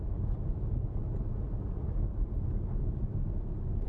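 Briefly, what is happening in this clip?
Car driving slowly on a narrow road, heard from inside the cabin through a windscreen dashcam: steady engine and tyre rumble.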